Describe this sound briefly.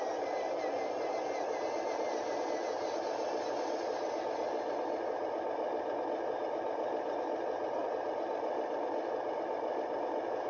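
Radio-controlled dump truck running with a steady, unbroken engine-like drone.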